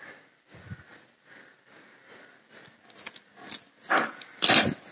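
A hand squishing and mixing thick urad dal batter with chopped onions in a ceramic bowl, wet squelches that grow louder near the end. Behind it a cricket chirps steadily, about two or three chirps a second.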